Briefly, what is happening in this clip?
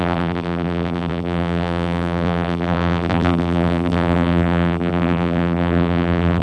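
Diesel engines of demolition excavators running steadily as a high-reach machine crushes the upper floors of a concrete building.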